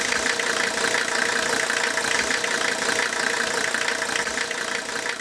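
An engine idling with a steady run of rapid ticks, fading out near the end.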